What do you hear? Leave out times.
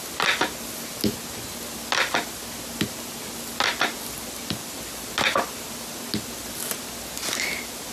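A paintbrush handle tapping lightly on hard surfaces while dotting paint.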